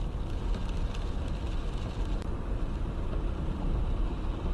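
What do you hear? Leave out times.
Steady car-interior driving noise: a low engine and road rumble with the hiss of tyres and rain on a wet road, heard from inside the cabin.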